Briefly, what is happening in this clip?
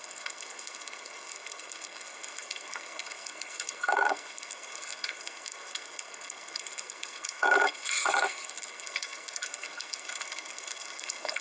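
Underwater reef ambience: a steady crackle of small sharp clicks.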